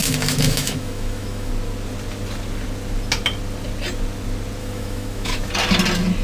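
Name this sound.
metal rods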